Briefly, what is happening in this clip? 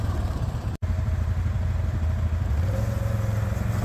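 ATV engine running at low trail speed, a steady low hum.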